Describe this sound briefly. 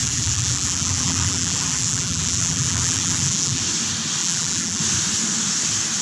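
Garden hose spray nozzle spraying water onto a horse's lower hind leg and hoof: a steady hiss of spray.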